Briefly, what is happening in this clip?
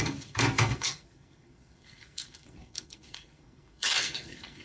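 Screwdriver backing out a motherboard screw in a steel PC chassis: a quick run of small metallic clicks and knocks.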